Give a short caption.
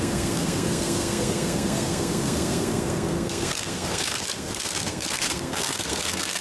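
Burger wrapping paper crinkling and rustling in irregular crackles as a burger is wrapped by hand.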